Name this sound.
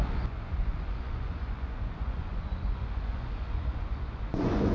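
skateboard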